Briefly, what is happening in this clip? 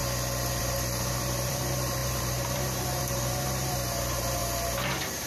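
JCB 3DX backhoe loader's diesel engine running steadily while working.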